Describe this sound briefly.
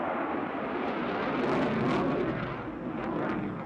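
Jet noise from an RAF Eurofighter Typhoon's two EJ200 turbofan engines during a display flight.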